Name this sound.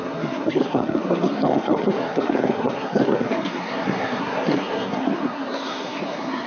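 traffic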